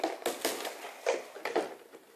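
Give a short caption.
Hands handling a cardboard trading-card box and its wrapped card packs: scraping and light knocks of cardboard, with pack wrappers crinkling and being torn open, in irregular short bursts.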